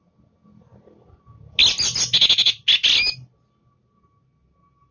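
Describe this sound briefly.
Orange-headed thrush (anis merah) singing.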